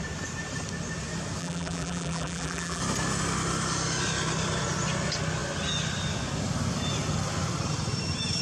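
Steady low engine rumble of a motor vehicle, getting louder about one and a half to three and a half seconds in, with a few short high-pitched calls near the end.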